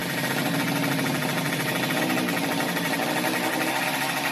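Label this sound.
motorcycle engine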